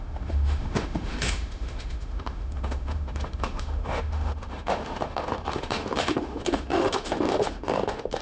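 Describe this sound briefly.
Utility knife blade cutting through a thin clear plastic bottle, which crinkles as it is handled.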